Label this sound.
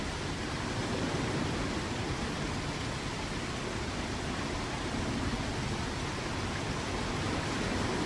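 ocean waves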